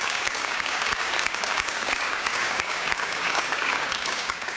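Audience clapping: dense, steady applause that thins out near the end.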